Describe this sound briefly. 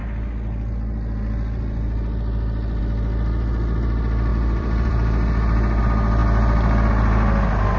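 Farm tractor's engine running steadily under load while it pulls a grain seed drill.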